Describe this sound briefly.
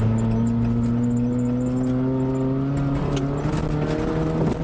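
1992 Eagle Talon's engine pulling under load inside the cabin, its note climbing slowly and steadily as the car gathers speed. Scattered sharp knocks and rattles come over the engine sound.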